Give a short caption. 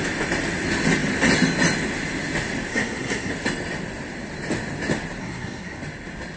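ER2R electric multiple unit rolling past, its wheels clattering over the rail joints in a run of irregular clicks. The sound fades steadily as the train draws away down the track.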